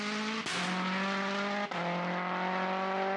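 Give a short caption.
VW Golf Mk2 Rallye hillclimb car's 630 hp turbocharged TFSI engine under full acceleration.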